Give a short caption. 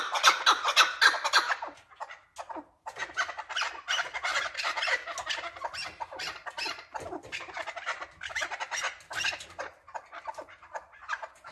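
Chukar partridge calling.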